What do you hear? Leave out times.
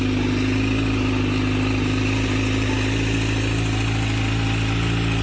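2015 Honda CBR1000RR's inline-four engine with a Yoshimura exhaust, idling steadily.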